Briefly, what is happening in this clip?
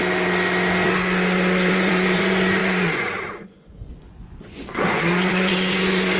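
A small Stihl chainsaw runs at a steady high speed while cutting into the wood of the owl's head.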